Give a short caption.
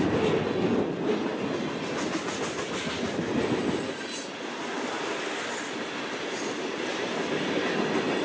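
Freight cars of a passing train rolling through a grade crossing at speed: a steady rumble of steel wheels with rapid clicking over the rail joints.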